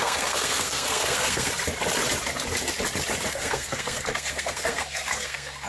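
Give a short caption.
River water splashing and sloshing irregularly as a person chest-deep in it gropes among submerged tree roots.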